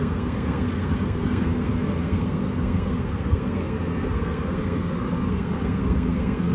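Boeing C-17 Globemaster III's four Pratt & Whitney F117 turbofans running at low taxi power, a steady deep rumble.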